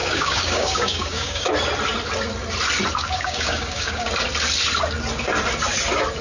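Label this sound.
water splashing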